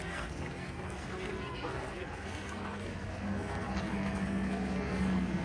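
Voices of people walking past talking, too faint to make out, over a steady low hum that grows louder about halfway through.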